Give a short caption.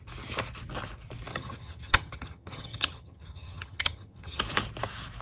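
A paper sticker sheet rustling and crinkling in the hands while a sticker is peeled off its backing, with sharp small clicks in between.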